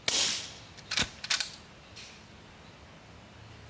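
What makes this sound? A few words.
air rifle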